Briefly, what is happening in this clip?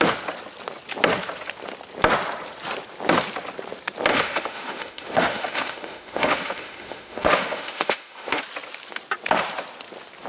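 Mini parang chopping into a frozen ash branch.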